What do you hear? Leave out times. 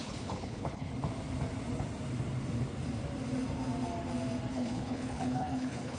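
Seoul Line 1 electric commuter train on the platform tracks.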